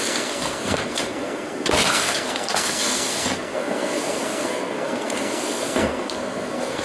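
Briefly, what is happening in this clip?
Fabric storage boxes being handled and shifted, and a cabinet shelf being wiped with a cloth: irregular bursts of rubbing and rustling with a few sharp knocks.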